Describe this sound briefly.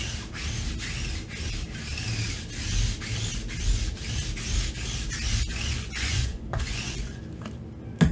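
Sticky lint roller rolled across a cloth table mat.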